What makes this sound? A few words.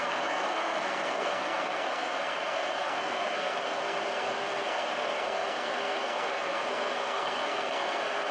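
scooter engine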